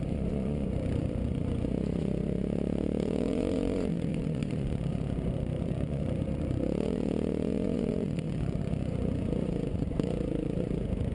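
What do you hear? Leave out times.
Dirt bike engine running hard while riding, its pitch rising and falling again and again with throttle and gear changes.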